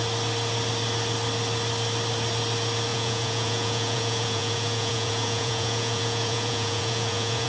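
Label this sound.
vacuum cleaner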